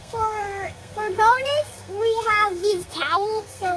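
A young child's high-pitched voice: several short sliding vocal sounds with no clear words.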